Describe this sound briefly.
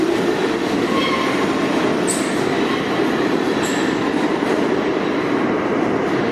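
New York City subway train pulling out of the station: steady wheel and motor rumble echoing in the tunnel.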